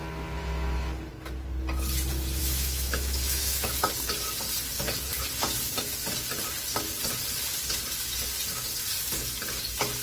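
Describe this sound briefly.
Chopped garlic sizzling in hot oil in a nonstick wok.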